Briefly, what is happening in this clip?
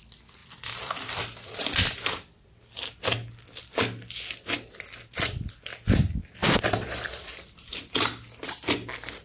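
Clear store-bought slime packed with foam beads and glitter being squeezed, poked and stretched by hand, giving an irregular string of wet crackles, clicks and pops.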